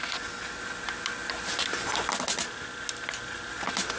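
A run of short, irregular light clicks and taps, with a cluster of heavier knocks about halfway through and another near the end, over a faint steady tone.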